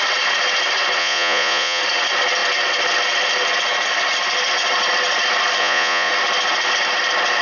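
Newly reassembled Snowmaster snow cone machine running under its electric motor: a loud, steady mechanical whir with several high steady tones, cut off suddenly near the end. It is not how it is supposed to sound.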